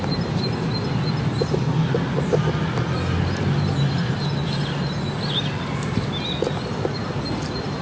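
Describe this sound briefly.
Carrion crow pecking and tugging at a small plastic box on soil, giving short sharp taps now and then.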